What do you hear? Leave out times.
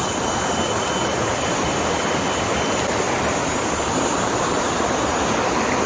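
Shallow rocky stream rushing and splashing over boulders, a steady water rush throughout.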